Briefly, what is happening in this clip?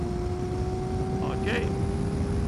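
Yamaha FZR600R inline-four engine pulling steadily in gear, its note rising slowly in pitch as the bike gains speed.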